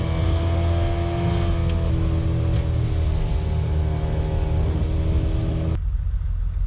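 Small boat's outboard motor running under way, a steady low rumble with an engine tone that drifts slightly in pitch. About five and a half seconds in, the higher tones cut off suddenly, leaving only the low rumble.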